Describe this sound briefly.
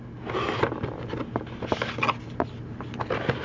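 Cardboard box and packaging rustling and scraping as an external hard drive is handled and lifted out of its box.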